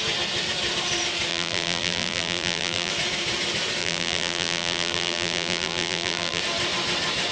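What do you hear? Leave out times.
Antique steam traction engine running steadily, belted to a sawmill, with the mill's machinery running alongside: a dense, even mechanical clatter with a wavering hum, unchanged throughout.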